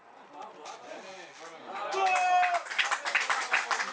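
Men's voices calling out, faint at first and then loud, with one drawn-out shout about two seconds in.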